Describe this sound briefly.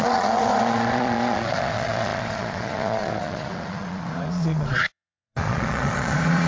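Nissan R32 Skyline driven hard on an autocross course: the engine revs rise and fall repeatedly through the turns, with tyres squealing at times.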